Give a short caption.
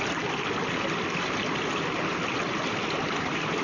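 Shallow stream of clear water running over stones, a steady rushing and babbling.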